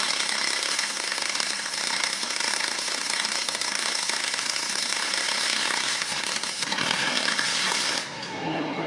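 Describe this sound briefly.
MIG welding arc crackling steadily as a steel bracket is welded, with sparks spattering.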